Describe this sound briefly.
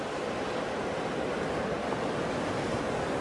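Ocean surf: waves breaking and washing in a continuous, steady rush, with no single crash standing out.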